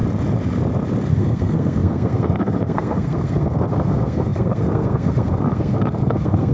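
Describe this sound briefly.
Small motorcycle engine running under way on the road, its pitch rising and falling several times as the throttle opens and closes, over a steady rush of wind and road noise.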